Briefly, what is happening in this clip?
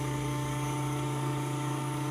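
Thunder Tiger Raptor E550 electric RC helicopter heard from a camera on its own canopy: motor, drive gears and rotor running at a steady pitch in flight, a close mechanical hum with a few fixed tones.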